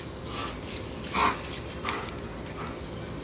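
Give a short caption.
Dogs making a few short, faint sounds.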